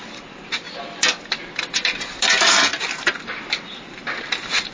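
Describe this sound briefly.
Broken concrete and tile rubble being handled at the mouth of an opened tomb niche.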